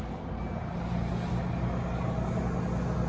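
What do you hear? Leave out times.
Pilot boat's engine running steadily as the boat travels alongside, a low drone under the rush of water from its wake.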